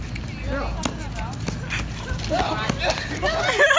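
Outdoor crowd background: several voices talking and laughing at a distance, louder toward the end, over a low steady rumble, with a few light footfalls on concrete.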